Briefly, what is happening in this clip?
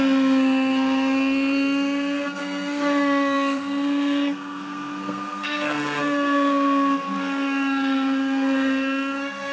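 Table-mounted router running with a steady high whine while cutting chamfers along hardwood slats. Its pitch sags and recovers several times as the wood is pushed past the spinning bit.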